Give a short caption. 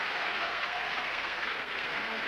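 Studio audience applauding steadily after a contestant's correct answer.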